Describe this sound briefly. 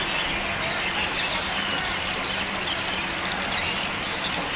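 Steady outdoor background noise with faint bird calls.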